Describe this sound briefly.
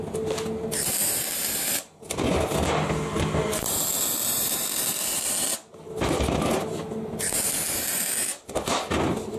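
MIG welder tack-welding steel box section.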